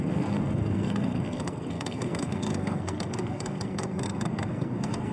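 Bicycle rolling along a paved road, picked up by a phone mounted on the bike: a steady rushing noise with frequent small, irregular clicks and rattles.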